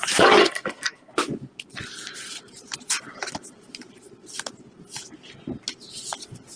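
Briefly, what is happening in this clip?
Trading card pack wrappers being torn open and crinkled, with cards handled and tapped together.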